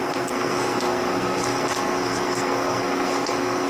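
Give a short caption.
Scattered light clicks and taps as a paper notebook is handled and slipped into a faux leather cover, over a steady background hum.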